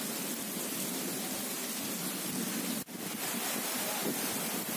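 Steady rain pouring onto a wet street, an even hiss that cuts out for an instant a little past halfway through.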